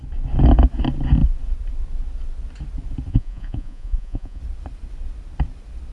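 Handling noise on an action camera: a low rumble throughout, a cluster of knocks about half a second in, then scattered single clicks.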